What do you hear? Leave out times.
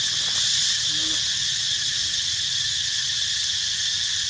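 Steady, unbroken drone of insects in high bands over a low rumble.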